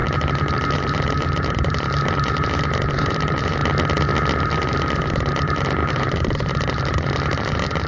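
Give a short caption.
Engine and road noise from a moving vehicle cruising steadily, heard from a camera mounted on it, with a steady whine running through it.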